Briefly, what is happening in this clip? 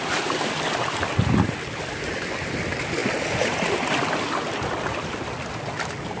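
Small waves washing and lapping over shoreline rocks and mangrove roots, with wind buffeting the microphone in gusts.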